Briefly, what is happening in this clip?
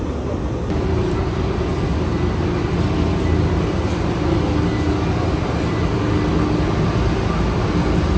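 Running noise of a driverless airport people-mover train on its guideway.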